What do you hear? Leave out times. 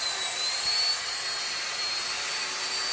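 Chainsaw running at high revs as it cuts into a spruce trunk, its pitch wavering slightly under load.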